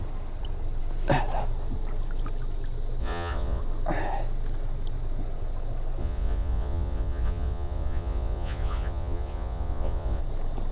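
A few short water splashes as a squid is pulled up from the water and grabbed by hand at a boat's side, over a steady low wind rumble on the microphone and a steady high hiss.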